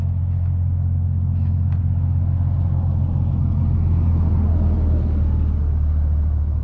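A motor vehicle's engine running, a steady low hum that swells a little around the middle.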